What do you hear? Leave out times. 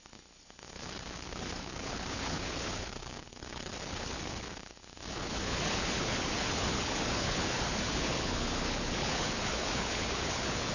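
Loud, even static hiss over the recording.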